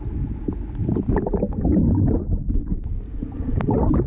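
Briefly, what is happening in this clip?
Muffled water movement on a submerged action camera: a low rumbling wash with irregular sloshing and bubbling crackles.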